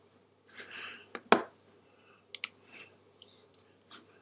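A few isolated computer mouse clicks, the loudest about one and a half seconds in.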